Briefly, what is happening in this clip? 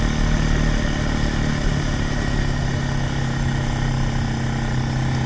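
2004 Suzuki Eiger 400 ATV's single-cylinder engine running steadily as the four-wheeler drives with its snow blade.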